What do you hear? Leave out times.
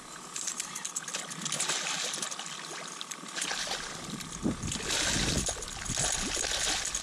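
Hooked fish thrashing and splashing at the surface beside a kayak.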